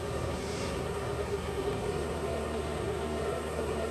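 A motor running steadily with an unchanging pitch and level.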